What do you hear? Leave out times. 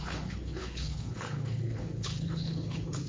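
Close-miked chewing and mouth sounds of someone eating noodle soup, with scattered light clicks.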